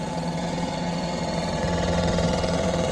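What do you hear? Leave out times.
Cylinder-head resurfacing machine running steadily, its cutter passing over the deck of a warped cylinder head, with a fine fast rhythm under a steady hum. The cutter is still working the last low spots of a head warped by overheating.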